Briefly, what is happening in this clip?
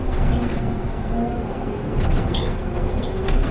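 Proterra ZX5 battery-electric bus, heard from inside the cabin.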